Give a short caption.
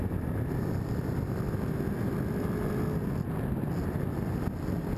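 Bashan Storm 250 cc motorcycle cruising at steady speed in one gear, its engine hum mixed with heavy wind rush on the microphone.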